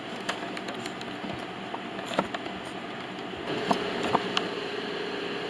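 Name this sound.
handling noise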